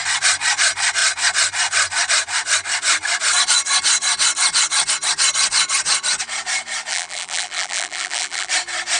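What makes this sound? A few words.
hand saw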